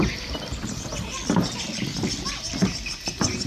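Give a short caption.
Footsteps knocking on loose, weathered wooden boardwalk planks, with birds chirping.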